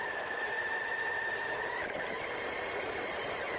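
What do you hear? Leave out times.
Electric motor and gearbox of a WPL K-1 1:12 4x4 RC truck whining as it drives, heard up close from a camera mounted on the truck.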